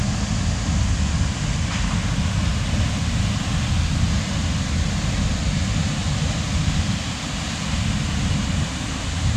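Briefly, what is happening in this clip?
Steady rushing of a waterfall pouring into its rock pool, with a strong low rumble under the hiss.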